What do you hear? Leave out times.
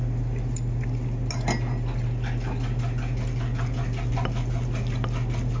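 Wooden spoon stirring and scooping rice in a ceramic bowl: scattered light knocks and scrapes against the bowl, over a steady low hum.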